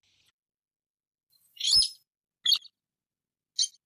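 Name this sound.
rail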